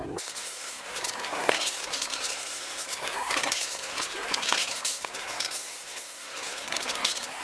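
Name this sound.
wind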